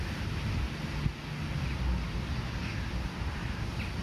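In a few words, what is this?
wind, crows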